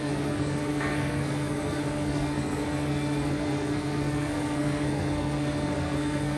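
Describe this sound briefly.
A 500 kg pastırma press running as its pressing plate slowly lowers onto stacked pastırma. It makes a steady mechanical hum with a low tone and a higher tone that do not change.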